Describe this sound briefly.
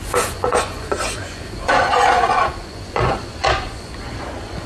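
Chef's knife scraping chopped cilantro off a bamboo cutting board into a glass bowl, with scattered light clinks and knocks of knife, board and bowl.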